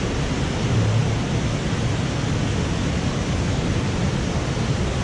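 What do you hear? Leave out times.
Waterfall pouring into a cave pool: a steady, loud rush of falling water.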